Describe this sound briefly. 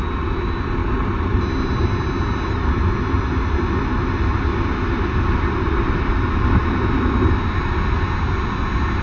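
Steady road and tyre rumble with air rushing past, heard from under a BMW rolling at low speed on electric power only, with no engine running.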